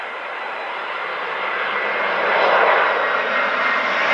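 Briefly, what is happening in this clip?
Airbus A320 jet airliner passing low overhead on landing approach.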